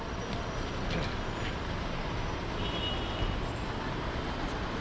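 Steady road traffic noise from a busy street: vehicles and buses passing, heard as a continuous low rumble.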